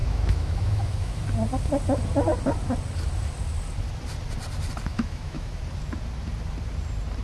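Hen clucking softly: a quick run of short clucks about one and a half seconds in, lasting just over a second, followed by a few faint clicks.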